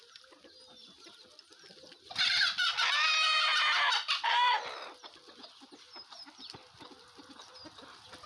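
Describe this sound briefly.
A flock of backyard chickens clucking steadily as they feed.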